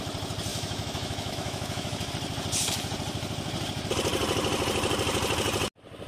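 Portable concrete mixer's engine running with a fast, even beat. It grows louder a little past halfway and drops out for an instant about six seconds in.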